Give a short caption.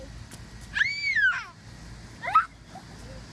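Children shrieking and squealing with excitement in play.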